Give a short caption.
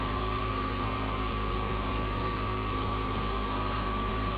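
Steady electrical hum with hiss and a faint steady high whine: the recording's background noise floor, unchanging throughout.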